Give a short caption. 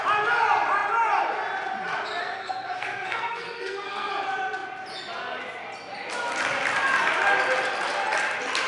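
A basketball bouncing on a hardwood gym court, with players' and spectators' voices calling out in the hall.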